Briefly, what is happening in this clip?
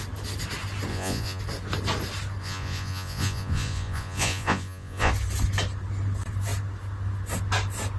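Pencil sketching on paper: faint, quick scratching strokes.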